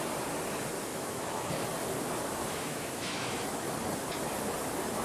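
Steady rushing noise of moving air, with no clear rise and fall.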